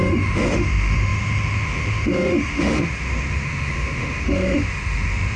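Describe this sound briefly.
Entina Tina2 Plus 3D printer printing.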